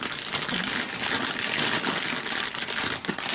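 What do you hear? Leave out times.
Clear plastic bags crinkling and rustling without a break as hands open them and pull parts out.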